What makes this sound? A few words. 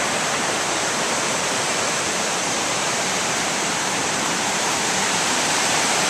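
creek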